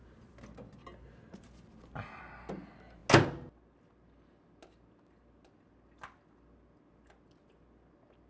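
Microwave oven door opened and food handled, then the door shut with a single loud thunk about three seconds in. After that, a few faint clicks of a fork against a plastic food container.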